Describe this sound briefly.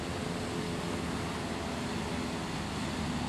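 Steady rush of river water and wind with a low engine hum from passing vessels.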